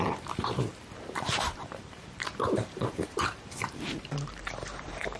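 A pug chewing on a chew bone: irregular gnawing clicks and wet chewing, the loudest bite about half a second in.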